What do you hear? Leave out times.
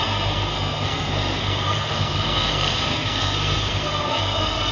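Steady ambience of an indoor ice rink: a constant low mechanical hum under a wash of background noise, with a few faint brief scrapes from skating at the far end of the ice.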